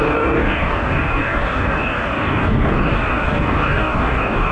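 Motorcycle engine running at road speed under steady wind noise on the microphone, swelling briefly louder about two and a half seconds in.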